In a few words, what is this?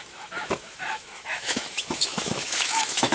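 rustling vegetation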